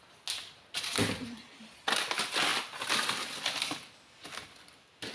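Plastic snack packets and containers being handled in a cupboard: rustling and crinkling with several sharp clicks, and one louder knock about a second in.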